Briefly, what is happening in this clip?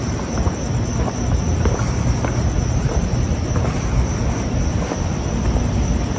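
Crickets chirring in a steady, high trill over a low rumble, with faint ticks of footsteps.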